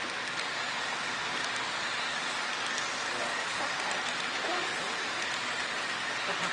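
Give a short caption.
Model intermodal train's container cars rolling past on the layout track: a steady rolling hiss of the wheels on the rails, with scattered light clicks. Faint voices in the background.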